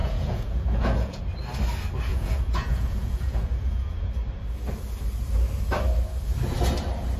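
Shoreliner II cab car rolling along the track, heard from inside the cab: a steady low rumble with occasional sharp knocks and clanks.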